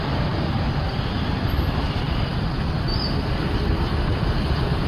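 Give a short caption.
Steady outdoor background noise: a continuous rumble, heaviest in the low end, with no single clear source.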